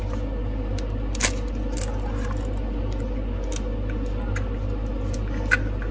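Steady low hum with a few light clicks and taps as an egg is cracked and emptied into a plastic mixing bowl of ground meat, the sharpest click about a second in.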